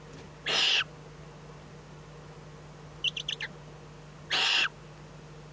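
Eurasian eagle-owl chicks giving raspy, hissing begging calls: two harsh hisses about four seconds apart, with a quick run of four short high squeaks between them. A steady low hum runs underneath.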